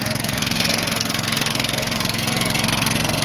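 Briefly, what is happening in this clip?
Engine of the LifeTrac II, an open-source hydraulic-drive tractor, running steadily as it is driven.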